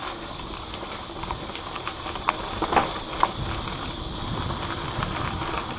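Mountain bike rolling fast along a dirt singletrack: tyre noise and rumble over the ground, with a few sharp clicks and rattles from the bike over bumps about two and a half to three and a half seconds in.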